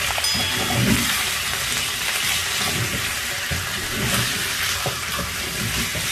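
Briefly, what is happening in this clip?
Raw chicken pieces sizzling in hot oil in a nonstick pan with garlic and spring onion.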